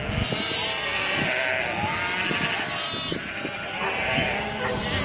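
Sheep bleating, with several calls overlapping one another.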